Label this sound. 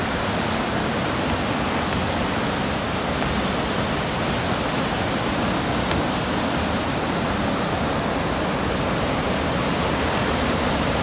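waterfall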